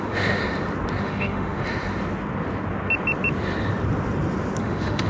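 Steady low rumbling background noise, with four faint short high beeps: one, then three in quick succession about a second and a half later.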